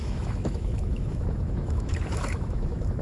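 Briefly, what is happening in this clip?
Steady low rumble of water and wind around a small inflatable boat, with scattered light clicks and taps.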